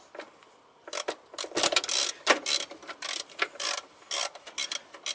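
A quick, irregular run of metallic clicks and clatter from gloved hands and tools working at a car engine's throttle body, starting about half a second in.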